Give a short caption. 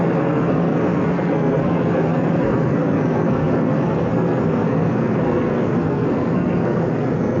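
Steady, loud rocket noise of Space Shuttle Columbia's two solid rocket boosters and three main engines during ascent.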